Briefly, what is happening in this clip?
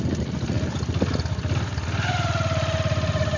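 Hero Honda single-cylinder four-stroke motorcycle engine running while the bike is ridden, with wind rumble on the microphone.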